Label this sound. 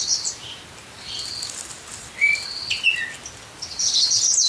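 bird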